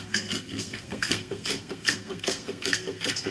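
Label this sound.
clicks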